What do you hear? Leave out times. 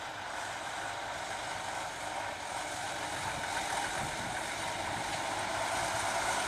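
Heavy truck engine running steadily, growing gradually louder.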